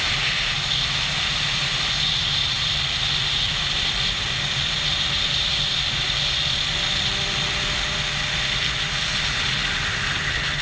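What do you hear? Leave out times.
Triumph Daytona 675's inline-three engine with an Arrow exhaust cruising at steady revs at highway speed, under heavy wind noise on the microphone.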